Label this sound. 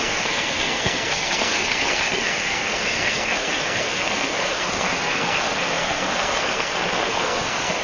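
river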